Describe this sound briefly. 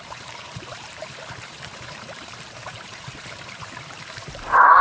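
A giraffe call.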